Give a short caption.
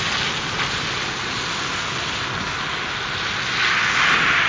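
Road traffic tyre noise at a level crossing.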